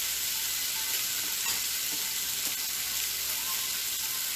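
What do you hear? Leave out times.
Steak and asparagus frying on a stovetop griddle: a steady sizzle and crackle of hot fat, with a few faint ticks.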